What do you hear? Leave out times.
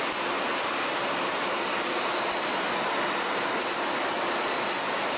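Steady machinery din of a running PP/PS plastic sheet extrusion line, an even loud noise with a thin high whine held over it throughout.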